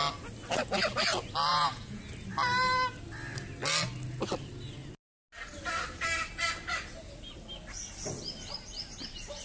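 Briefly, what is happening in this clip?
A flock of domestic geese honking, many short calls overlapping.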